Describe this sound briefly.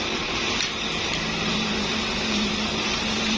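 A steady machine drone with a low hum, an electric motor running continuously.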